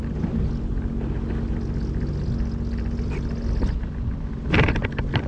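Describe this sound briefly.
Jet ski engine running at low, idling speed as the craft moves slowly across the water, a steady low drone.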